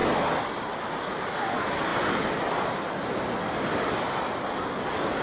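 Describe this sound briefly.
Small sea waves breaking and washing up a sandy beach.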